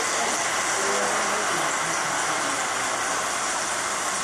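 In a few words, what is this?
background chatter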